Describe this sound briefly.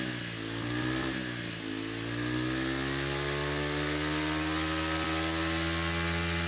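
Makita MEM427 27cc four-stroke brush cutter engine running at high throttle.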